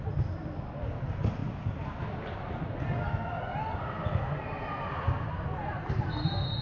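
Busy volleyball gym: repeated dull thumps of volleyballs being hit and bouncing on the courts, under voices of players and spectators. Near the end a referee's whistle sounds, one steady high blast held for over a second.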